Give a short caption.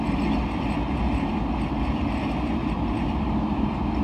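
Aquarium air pump humming steadily, with air bubbling up through the water in the tank's bubble column.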